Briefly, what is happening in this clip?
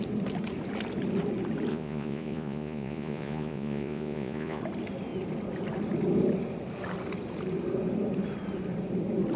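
Small waves lapping at the lake shore in a light wind, with the soft whir of a spinning reel being cranked to retrieve a lure.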